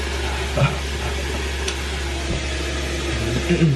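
Steady hiss with a constant low hum, the room noise of a small bathroom, with a couple of short breathy grunts about a second in and again near the end.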